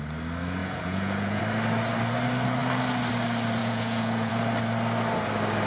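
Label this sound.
engine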